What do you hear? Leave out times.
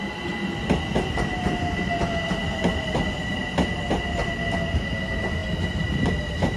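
Long Island Rail Road electric multiple-unit train running past the platform, its wheels clicking over the rail joints with a steady rumble underneath.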